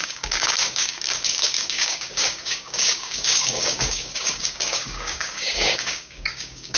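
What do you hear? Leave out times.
A child biting and chewing a freeze-dried Earth gummy candy: an irregular run of crisp crunching and crackling as the hard, dried jelly breaks up in the mouth.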